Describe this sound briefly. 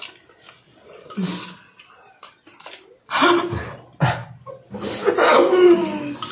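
Chopsticks and a spoon clicking and scraping against bowls while eating, a string of small clicks throughout, broken by short stretches of voices that are the loudest sounds.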